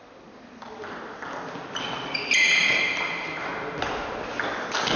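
Table tennis rally: the ball clicks sharply off the bats and the table, a hit every half second or so. A loud squeak comes about halfway through, and a louder burst of noise near the end.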